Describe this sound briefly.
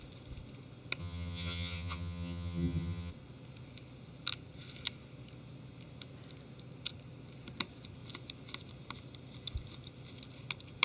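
Precision Phillips screwdriver driving tiny screws into a phone's plastic rear case: faint, scattered clicks and scratches of the metal tip turning in the screw heads.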